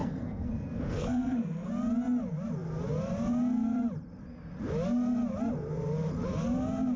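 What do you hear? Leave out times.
Five-inch FPV racing quadcopter's Emax RS2206 1900 KV brushless motors spinning Ethix S3 props, heard from the onboard GoPro: a buzzing whine that rises and falls sharply and constantly with the throttle.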